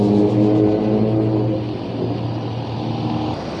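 A motor vehicle engine running with a steady hum, fading after about two and a half seconds.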